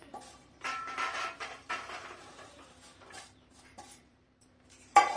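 A wooden spatula scrapes roasted peanuts and spice powder out of a frying pan onto a steel plate, in scraping bouts with small clinks. A sharp knock comes near the end.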